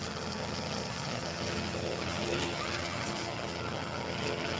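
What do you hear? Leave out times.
An R/C robotic lawn mower running with a steady pitched hum.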